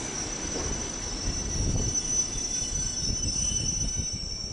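Passenger train braking as it pulls in along the platform: low rumble of the wheels under a steady high-pitched brake squeal, which stops near the end.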